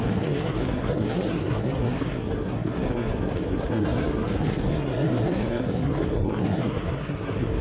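Wind buffeting the microphone: a loud, steady rushing rumble with no clear engine note.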